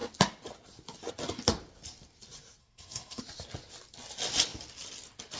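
Packaging being handled while unpacking a shipping box: scattered sharp ticks and short rustles, with a longer rustle about four and a half seconds in.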